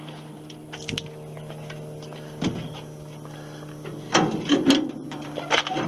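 Agri-Fab Utility 10 metal yard cart being tipped over: a handful of knocks and clunks of its bed and frame, most of them past the middle, over a steady low hum.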